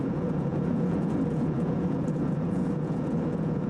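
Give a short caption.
Steady cabin noise of an Airbus A380 at cruise, heard from a window seat over the wing: rushing airflow and engine drone with a steady hum tone, unchanging throughout.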